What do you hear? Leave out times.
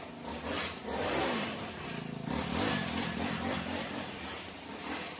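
Small single-cylinder engine of a mini-quad-based drift kart revving up and down repeatedly as the kart is driven in laps.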